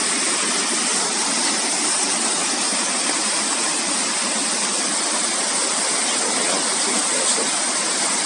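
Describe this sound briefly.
Waterfall, white water cascading over rock ledges in a steady, loud rush of noise.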